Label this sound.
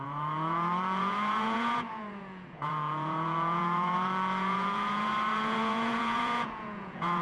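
car engine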